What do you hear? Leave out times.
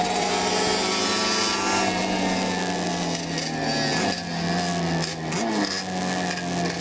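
Onboard 350cc classic racing motorcycle engine running hard, its note rising under acceleration and dropping sharply at each gear change or when the throttle is eased. The recording crackles throughout, which the uploader puts down to moisture in the camera.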